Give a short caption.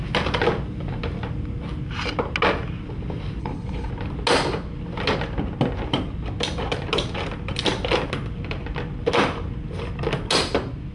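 Irregular clacks and knocks of stone veneer cladding panels being handled and set against a wall, with a handful of sharper, louder strikes standing out among lighter clicks.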